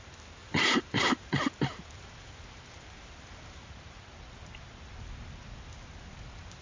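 A sick man coughing: a quick fit of four coughs about half a second in, which he calls a little baby cough. Faint steady rain underneath.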